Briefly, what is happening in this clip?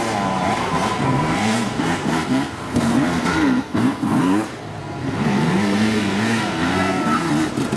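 Enduro dirt-bike engines revving up and easing off again and again as the throttle is worked in short bursts, with more than one bike heard at once.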